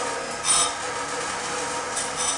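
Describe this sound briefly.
Automatic band saw sharpener and setter running on a sawmill band blade.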